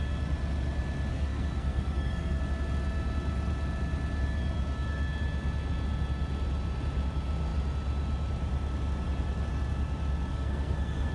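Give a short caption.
Helicopter cabin noise in flight: a loud, steady low drone from the rotor and engine, with a steady high whine over it.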